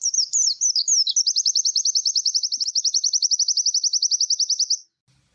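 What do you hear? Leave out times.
Caged songbird singing long, very rapid, high-pitched trills, broken by short pauses.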